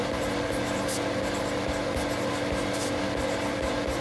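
Stylus tip tapping and sliding on an iPad's glass screen during handwriting: faint, irregular light ticks over a steady low hum.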